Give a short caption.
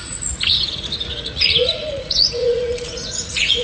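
Many small birds chirping and calling throughout, over a steady low tone that breaks off and resumes.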